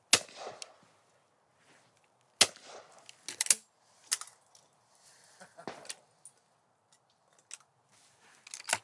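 Two shots from a Miroku MK38 over-and-under shotgun, about two seconds apart. About a second after the second shot comes a quick clatter as the gun is broken open and the ejectors flick out both spent cartridges, followed by scattered small clicks as it is reloaded.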